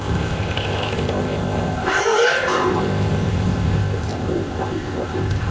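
A vehicle horn sounds once, briefly, about one and a half seconds in, its pitch shifting in steps, over a steady low rumble and distant voices.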